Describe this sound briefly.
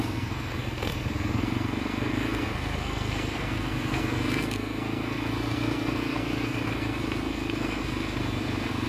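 ATV engine running steadily under way, its note holding an even pitch.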